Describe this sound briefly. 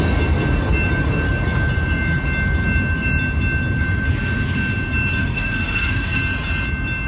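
Bilevel commuter train cars rumbling past and fading away.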